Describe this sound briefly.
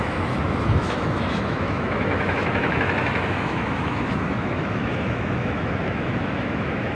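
Outdoor background noise: a steady rush with a few brief swells louder than the rest, and no clear single source.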